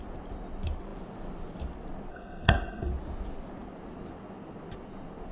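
Kitchen knife chopping ingredients on a wooden cutting board, a stroke about once a second with one louder chop near the middle, over a steady low background rumble.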